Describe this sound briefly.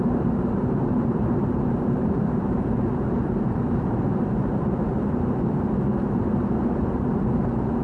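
Car driving, heard from inside the cabin: a steady drone of engine and tyre noise on the road, with a few faint ticks.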